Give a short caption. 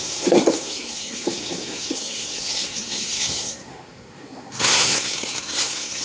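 Kitchen tap running into a sink as corn cobs are rinsed by hand over a plastic colander.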